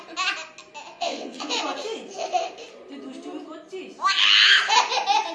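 A toddler laughing in repeated quick bursts, loudest about four seconds in, with adult voices talking and laughing alongside.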